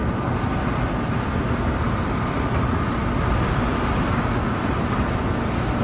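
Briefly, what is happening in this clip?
Steady hum and rumble of a large, empty subway station's machinery.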